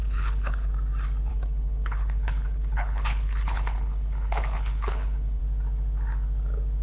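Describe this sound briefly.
Snack package of Glico Double Pretz being worked open by hand: irregular crackling and tearing rustles of the packaging, over a steady low hum.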